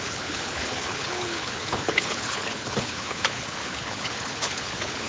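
Steady rain falling on wet pavement, with a few louder drips scattered through it.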